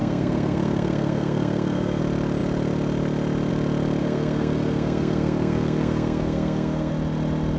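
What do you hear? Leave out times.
Honda CB500F's parallel-twin engine running through its stock exhaust at a steady cruise, the pitch holding nearly constant.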